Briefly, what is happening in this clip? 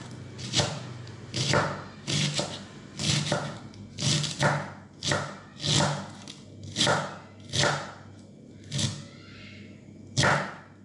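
Kitchen knife slicing cabbage into thin shreds on a wooden cutting board.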